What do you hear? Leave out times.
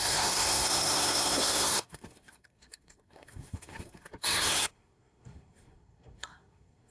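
Cordless drill running under load in several bursts.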